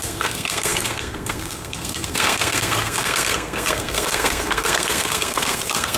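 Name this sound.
newspaper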